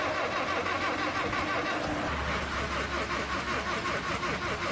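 An old car's engine being cranked by its starter motor, pulsing rhythmically about five times a second. About two seconds in the sound changes and a low steady hum comes in under the cranking.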